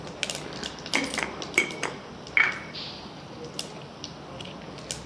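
Black peppercorns, urad dal and cumin seeds crackling faintly in hot ghee in a stainless-steel pressure cooker: scattered small pops and ticks of a South Indian tempering.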